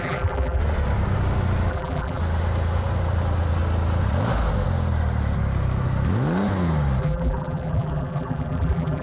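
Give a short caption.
The air-cooled 164 cubic-inch Turbo-Air flat-six of a 1966 Chevrolet Corvair idles steadily.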